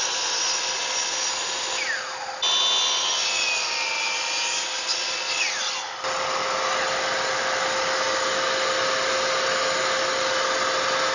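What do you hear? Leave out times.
Miter saw running and cutting through a stack of 9 mm Baltic birch plywood pieces: a steady motor whine over the rasp of the blade in the wood.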